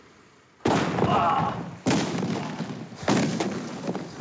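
Class 4 firecracker charges exploding inside pumpkins: three loud bangs about a second apart, each trailing off. The charge is heavier than needed and blows the pumpkins apart.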